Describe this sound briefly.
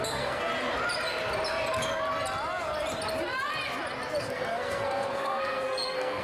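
A basketball game in play in a large school gym: the ball bouncing on the hardwood court amid voices calling out, all ringing in the hall's echo.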